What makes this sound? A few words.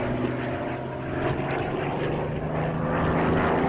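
propeller aircraft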